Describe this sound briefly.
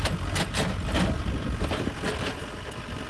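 IHI mini excavator's diesel engine running steadily while the machine tracks and digs soil, with a whine that comes and goes as it works.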